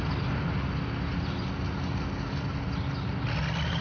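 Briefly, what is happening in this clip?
Diesel shunting locomotive running steadily with a low drone.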